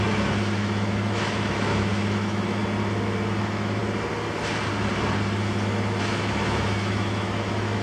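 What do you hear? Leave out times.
Colas Rail track tamping machine at work.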